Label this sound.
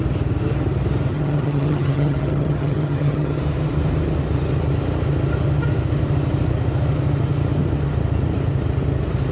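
truck engine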